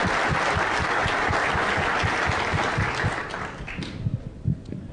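Audience applauding: a dense round of clapping that thins out and dies away about four seconds in, leaving a few scattered claps.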